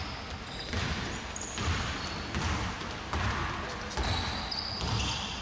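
A basketball dribbled on a hardwood court, with a steady bounce roughly once a second. Sneakers squeak briefly and high on the wooden floor between the bounces.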